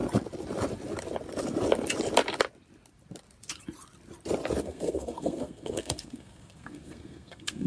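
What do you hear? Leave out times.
Powdery freezer frost being bitten and chewed close to the microphone: many short, crisp crunches.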